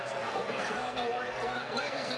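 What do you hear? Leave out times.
Formula 1 tunnel-hull race boat's outboard engine running at racing speed, heard from an onboard camera.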